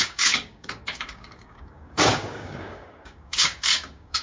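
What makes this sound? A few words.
shotgun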